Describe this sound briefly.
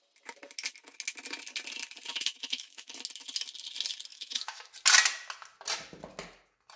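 Scissors cutting through a thin aluminium drink can, the sheet metal crinkling, in a series of bursts with short pauses between them.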